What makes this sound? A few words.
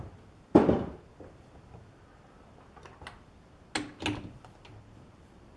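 lathe chuck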